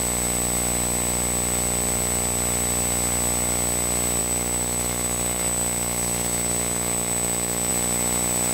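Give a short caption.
Steady electrical hum with a ladder of overtones under an even hiss, and a thin high-pitched whine above it. Nothing starts or stops.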